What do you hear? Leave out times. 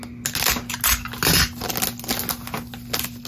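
Foil wrapper of a Bowman University football card pack being torn open and crinkled, heard as irregular crackles and rustles with a few louder rips.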